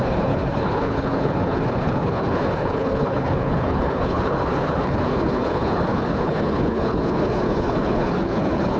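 Low-floor electric city tram running past on street rails: a steady rumble of wheels on track and running gear, with faint motor tones in it.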